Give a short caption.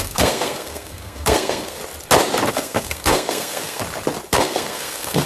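Magnum Research Desert Eagle L5 semi-automatic pistol in .357 Magnum.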